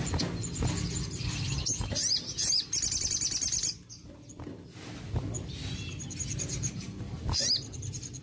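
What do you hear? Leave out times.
Sunbird (sogon) calling in a cage: bursts of rapid high chirps and fast trills, broken by short sharp notes, with wing flutters as it moves between perches.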